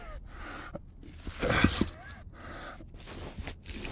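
A man straining as he pushes a granite headstone, slid forward off its base, back into place, with a short hard breath of effort about halfway through.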